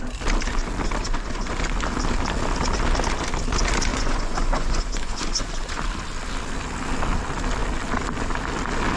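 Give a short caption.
A Specialized Kenevo e-mountain bike rolling fast down a dirt forest trail: knobby tyres crunching over dirt, stones and roots, with a constant clatter of knocks and rattles from the bike over bumps and a steady low wind rumble on the microphone.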